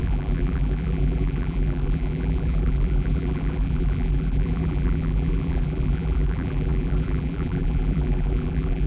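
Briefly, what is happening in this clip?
Steady low rumble of a Boeing 737-700's CFM56-7B jet engine and rushing airflow, heard from inside the passenger cabin during the descent to land, with no sudden changes.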